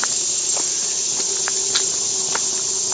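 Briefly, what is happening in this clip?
Steady high-pitched insect chorus from the summer woods.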